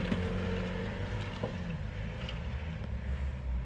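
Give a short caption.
Suzuki Vitara 4x4 engine driving off-road, its note rising and falling as it works.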